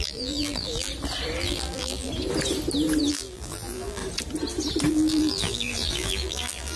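Pigeons cooing repeatedly in low, rolling phrases, with small birds chirping higher up. Close by, sharp mouth clicks and smacks come from snail meat being sucked out of the shells.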